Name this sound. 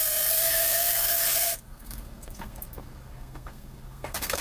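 spray can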